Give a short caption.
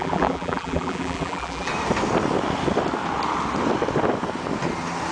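Convoy cars and a motorcycle driving past close by.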